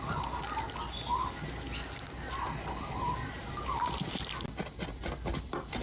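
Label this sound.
knife chopping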